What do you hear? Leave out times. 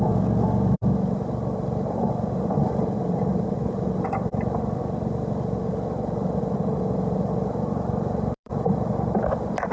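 Car engine and road rumble heard from inside the cabin: a steady low hum.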